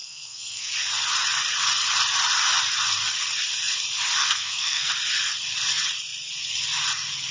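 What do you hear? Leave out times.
Egg, milk and sugar mixture sizzling in hot ghee with semolina in a stainless steel pan as it is stirred slowly with a silicone spatula: the hiss of its liquid frying off. The hiss is steady.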